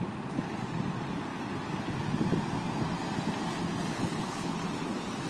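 Heavy truck with a drawbar trailer turning slowly, its diesel engine running with a steady, uneven low rumble and a hiss of road noise.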